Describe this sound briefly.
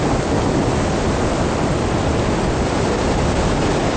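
Storm ambience.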